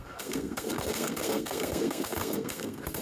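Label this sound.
goose call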